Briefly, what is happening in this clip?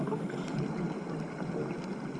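Underwater sound through a camera housing.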